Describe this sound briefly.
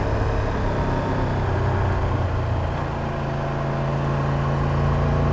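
Triumph Tiger 1200 Rally Pro's three-cylinder engine under way, its revs climbing and falling several times.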